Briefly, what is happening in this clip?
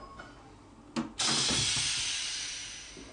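Train stopping.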